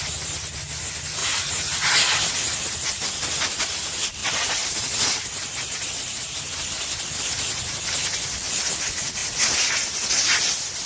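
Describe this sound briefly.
Compressed-air blow gun hissing steadily as it is run over a cylindrical paper air filter element, blowing the dust out, with short louder blasts now and then.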